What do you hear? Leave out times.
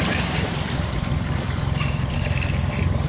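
Outboard motor running steadily, a low drone under wind and water noise.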